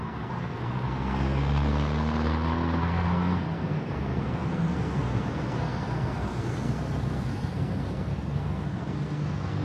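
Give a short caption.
Road traffic on a city street: engines running and tyres rolling.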